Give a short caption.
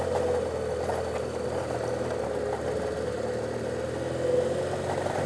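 BMW F800GS motorcycle's parallel-twin engine running steadily while riding, heard from a helmet-mounted camera.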